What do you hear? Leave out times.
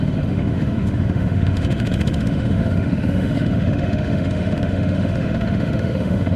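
Single-cylinder Kubota ZT155 diesel engine of a two-wheel walking tractor running steadily under load, while its mud-caked wheels churn through deep mud in a rice field.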